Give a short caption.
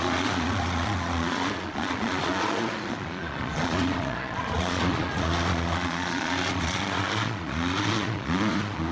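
Monster truck engine revving up and down again and again as it drives over dirt mounds, with several sharp knocks from the truck landing.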